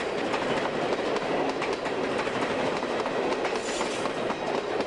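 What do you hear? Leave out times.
A diesel-hauled passenger train passing close at speed.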